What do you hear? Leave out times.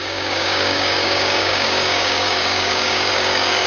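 A few light knocks.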